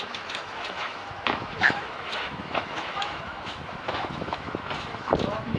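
Low background ambience with faint, indistinct voices and a few light knocks.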